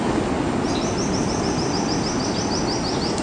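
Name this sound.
ambient noise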